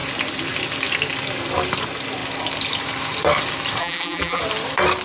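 Sliced onions sizzling in hot oil in a wok, a steady crackle, while a metal spoon stirs them. The spoon knocks sharply against the pan three times in the second half.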